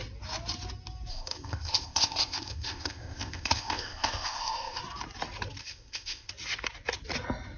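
Paper cash and paper envelopes being handled: quick, crisp rustles and small snaps of paper as bills are counted and stuffed into envelopes.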